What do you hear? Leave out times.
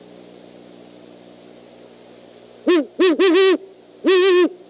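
Great horned owls hooting back and forth: bouts of short, deep hoots with long gaps between them.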